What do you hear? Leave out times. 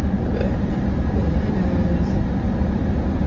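Steady low hum and rumble of a car's running engine, heard inside the cabin.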